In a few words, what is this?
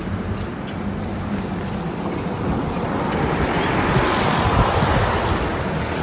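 vehicle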